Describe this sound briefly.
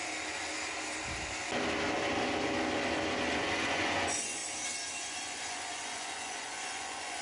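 Sawmill saw cutting through timber.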